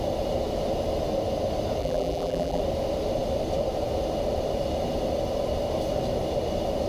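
Steady flight-deck noise inside a Boeing 737-800 in flight on its arrival: a constant rush of air with a steady hum running under it.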